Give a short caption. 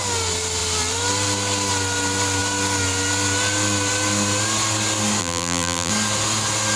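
Pneumatic random orbital sander running steadily as it dry-sands body filler on a car panel, a constant whine with the pad scuffing over the filler.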